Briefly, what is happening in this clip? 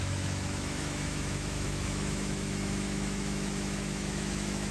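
Motorboat engine running steadily under way.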